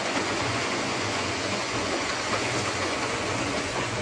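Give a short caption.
Rain pouring steadily, an even hiss with no breaks, over a low steady hum.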